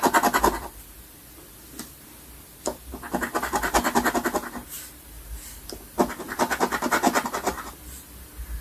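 A coin scraping the latex coating off a scratch-off lottery ticket: three faint bouts of quick back-and-forth scratching, each about a second and a half long, with short pauses between them.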